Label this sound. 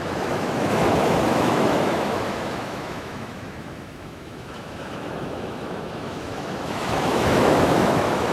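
ambient noise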